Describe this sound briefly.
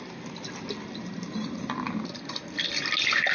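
Rhubarb liquid pouring and trickling through a fine mesh sieve into a glass measuring jug.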